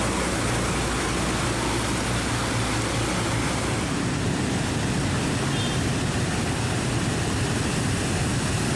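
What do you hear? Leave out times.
Heavy rain with truck and car traffic passing on a flooded road: a steady hiss of rain and water under low engine sound.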